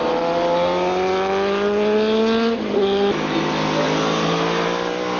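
Superbike racing motorcycle engine accelerating hard, its pitch climbing steadily, then dropping suddenly about three seconds in at a gear change and pulling again at a lower pitch.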